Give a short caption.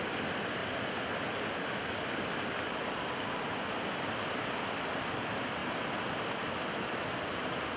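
Neretva river water rushing steadily, an even, unbroken wash of sound.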